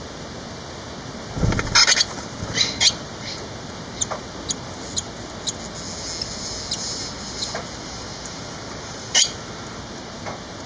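Barn swallow nestlings at the nest, five days old, giving faint high squeaky begging calls among scattered clicks and scratchy rustles. There is a cluster of scratches with a low thump about one and a half seconds in, and one sharp click later on is the loudest sound.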